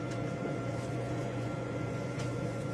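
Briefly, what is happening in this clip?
Steady machine hum in a small room, with faint high, even whining tones over it and a few faint soft ticks.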